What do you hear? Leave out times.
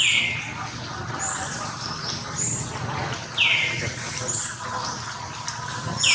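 Birds calling.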